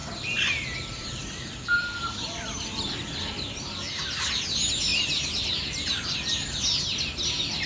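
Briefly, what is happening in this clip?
A colony of weaver birds chattering.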